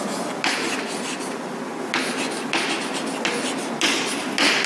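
Chalk writing on a blackboard: faint scratching strokes broken by several sharp taps as the chalk strikes the board.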